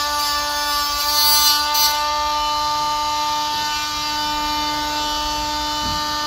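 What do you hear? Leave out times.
Hot stapler plastic repair gun humming steadily as it heats staples to bond the honeycomb mesh into the grille frame.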